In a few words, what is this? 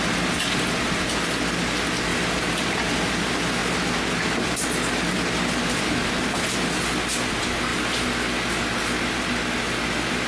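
metal tools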